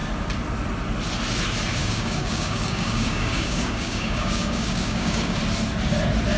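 Blackboard duster rubbed back and forth across a chalkboard, wiping off chalk: a faint, steady scrubbing hiss that starts about half a second in.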